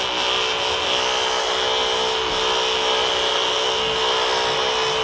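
Electric pet clippers running with a steady hum while they cut matted fur from a cat.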